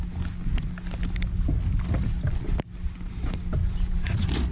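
Scattered sharp ticks of raindrops striking the camera housing and the boat, over a steady low hum.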